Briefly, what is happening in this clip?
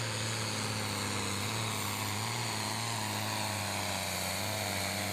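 Pulling tractors' engines.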